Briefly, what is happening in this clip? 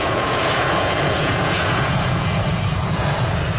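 Boeing 737 MAX jet engines at high thrust as the airliner rolls past on a wet runway.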